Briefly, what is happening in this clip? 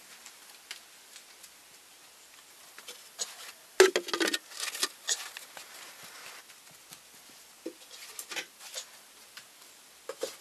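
Clay pots knocking and clattering as they are lifted and handled.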